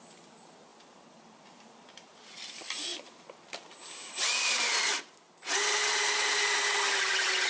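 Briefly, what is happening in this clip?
Cordless drill working into a red alder log frame.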